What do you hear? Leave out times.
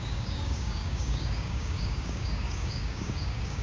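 Outdoor ambience: a steady low background rumble, with a bird calling in repeated runs of short, high chirps.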